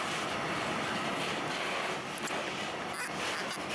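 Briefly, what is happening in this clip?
Container freight train's loaded flat wagons rolling past at speed, a dense steady rumble and rattle.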